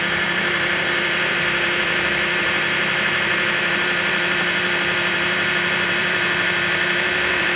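Electric food processor running at a steady speed, blending pesto sauce of basil, garlic, walnuts, cheese and olive oil; an even motor whir that holds one pitch throughout.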